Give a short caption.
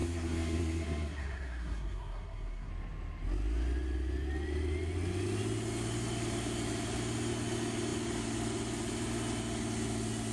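Dynapac CT300 padfoot compactor's diesel engine running while it pushes soil with its dozer blade.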